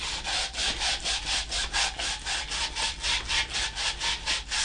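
Sandpaper rubbed briskly back and forth around the end of a copper pipe, a fast even scrubbing of about five strokes a second. The pipe end is being cleaned to bright metal before it goes into a ProPress fitting.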